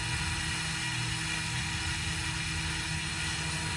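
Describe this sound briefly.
Model helicopter's motor and spinning rotor running steadily on the ground, gradually getting louder, without lifting off.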